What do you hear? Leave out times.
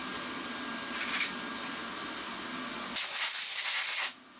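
Steady hum of the milling machine.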